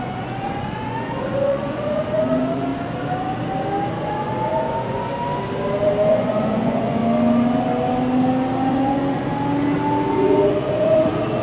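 Toshiba GTO-thyristor VVVF inverter and traction motors of a JR Kyushu 813 series 200 electric train whining as it accelerates: several tones climb in pitch together, jumping to new pitches a few times, over the steady running rumble.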